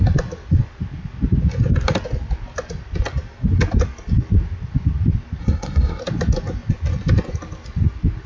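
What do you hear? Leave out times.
Rapid, continuous typing on a computer keyboard: a dense run of key clicks with only brief pauses.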